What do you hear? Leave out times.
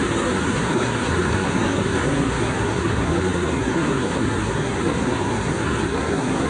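Surf breaking and washing up the beach: a loud, steady rush of noise with no pauses.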